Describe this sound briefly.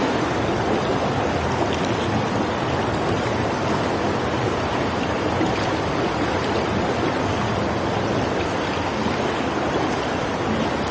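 Steady wash of water noise in an indoor swimming pool hall as a lone swimmer moves through the water.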